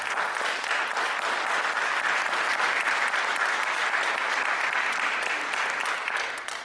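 Audience applauding at the end of a lecture, a dense steady clatter of many hands clapping that begins suddenly and dies away near the end.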